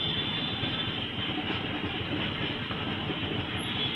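Auto-rickshaw's small engine idling while the rickshaw stands still, a steady rapid clatter heard from the passenger seat.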